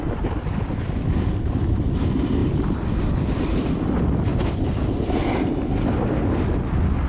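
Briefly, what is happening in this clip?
Snowboard sliding and carving over groomed, tracked snow, the base and edges scraping, with wind buffeting the camera microphone.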